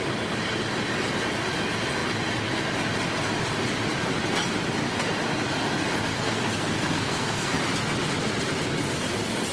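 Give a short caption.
Freight cars, boxcars and tank cars, rolling past close by: a steady, loud rumble of steel wheels on the rails.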